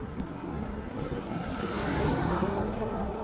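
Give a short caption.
A motor vehicle passes close by.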